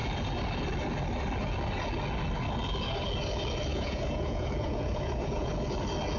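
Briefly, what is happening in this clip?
Two SNCF BB 67400 diesel-electric locomotives coupled in multiple, heard from close by with their diesel engines running steadily. The sound is a loud low drone with a faint steady high whine over it.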